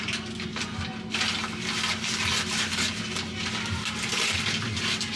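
Brown paper bag crinkling and rustling in several irregular bursts as it is unwrapped and handled, over a steady low hum.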